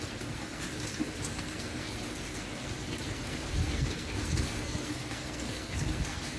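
Steady rain falling, with single drops ticking close by. There are two short low rumbles about three and a half and four and a half seconds in.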